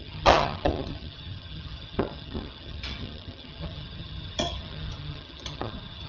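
Sharp metallic clicks and clinks from a hand tool working against the bare sheet-metal inner frame of a car door, the loudest about half a second in, with a few dull low knocks between them.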